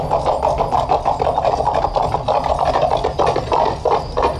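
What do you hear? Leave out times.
Hooves of several horses clattering at a fast pace, a dense, even run of knocks.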